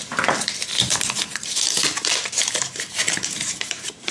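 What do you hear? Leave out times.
Thin paper instruction leaflet being unfolded and handled, crinkling and rustling, with short clicks and taps throughout.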